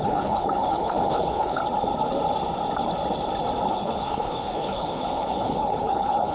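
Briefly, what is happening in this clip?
Underwater ambient sound in a strong current, picked up by a camera in its housing.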